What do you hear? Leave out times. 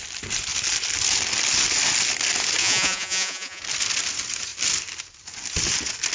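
Paper packing and cardboard crumpling and crinkling as a box is unpacked by hand, in bursts with short pauses.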